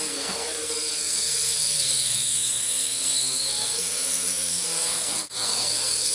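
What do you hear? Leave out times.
Blade mQX quadcopter in flight: a steady whine and buzz from its motors and propellers, rising and falling in pitch as the throttle changes. The sound cuts out abruptly for a moment a few times.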